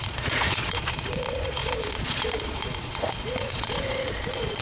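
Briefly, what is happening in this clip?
Small twig campfire crackling and popping.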